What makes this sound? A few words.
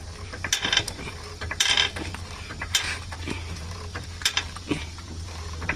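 floor jack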